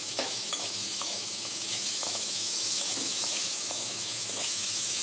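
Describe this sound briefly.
Shallots, garlic, tomato and dried red chillies sizzling steadily in hot oil in a metal kadai, with a steel spatula stirring and scraping against the pan now and then.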